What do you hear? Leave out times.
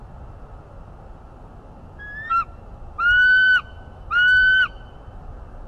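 Bald eagle calling: one short note that rises and falls.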